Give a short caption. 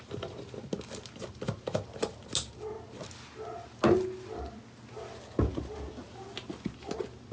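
Clicks and knocks of cans and a plastic mixing cup being handled.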